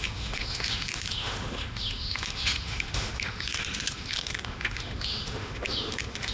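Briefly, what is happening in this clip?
Cat crunching dry kibble: irregular, crisp crunches and clicks as its teeth break the pellets.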